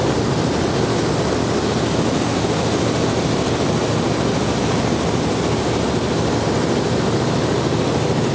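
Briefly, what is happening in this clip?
Robinson R44 Clipper II helicopter in cruise, heard from inside the cabin: the steady, loud drone of its piston engine and rotors.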